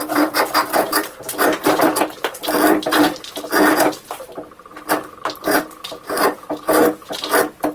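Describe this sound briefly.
Drawknife stripping bark off a Bradford pear branch.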